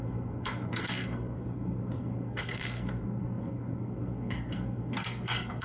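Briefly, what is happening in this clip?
Irregular metallic clinks and taps of bolts and hand tools against the oil filter housing on a BMW S54 engine block as its hardware is fitted.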